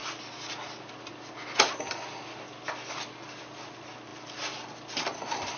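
Hands rummaging among accessories in the foam-lined compartments of a hard plastic carrying case: scattered rustles and light clicks, with one sharp click about one and a half seconds in.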